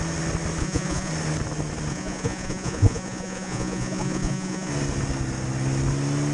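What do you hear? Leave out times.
Snowmobile engine running while under way, its pitch repeatedly gliding up, holding.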